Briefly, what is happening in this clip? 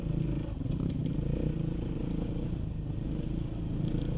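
Onboard sound of a Suzuki RM-Z 450 four-stroke single-cylinder dirt bike engine running at low to mid revs, rising and falling as it picks its way up a rough, rocky trail. Knocks and clatter from stones and the bike's chassis come through.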